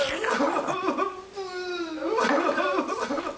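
A person's voice wailing in long, wavering, drawn-out tones that break into shorter bursts, loudest about two seconds in.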